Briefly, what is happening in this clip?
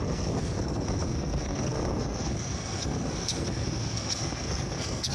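Steady loud rumble of a motorcycle-and-sidecar tricycle riding along, heard from inside the sidecar: engine, road and wind noise, with a few sharp clicks.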